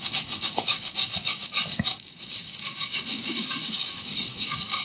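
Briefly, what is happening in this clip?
Small bristle brush scrubbing a laptop motherboard's chip and pins in clean water with rapid back-and-forth strokes, washing away sugary liquid-damage residue.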